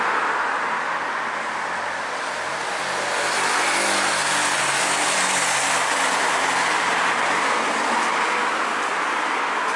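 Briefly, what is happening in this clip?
Street traffic noise: a steady road hum.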